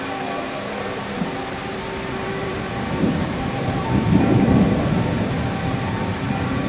Český Krumlov, Tschechische Republik - Soundscape Atelier Egon Schiele Art Centrum (1)
Soundscape Atelier Egon Schiele Art Centrum (1), Široká 71, 38101 Český Krumlov